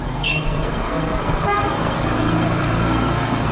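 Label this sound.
vehicle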